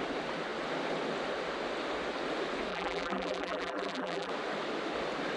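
A river flowing steadily, a constant rush of water from a river running high in flood.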